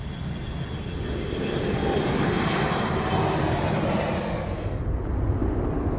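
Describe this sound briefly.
Business jet with twin rear-mounted turbofans at takeoff thrust, climbing out after lift-off.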